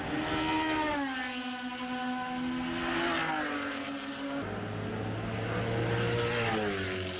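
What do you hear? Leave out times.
Sports-prototype race cars passing at high revs on the circuit, several times. Each engine note drops in pitch as the car goes by and steps down through gear changes. It is very loud, "a heck of a lot louder than the modern F1 cars".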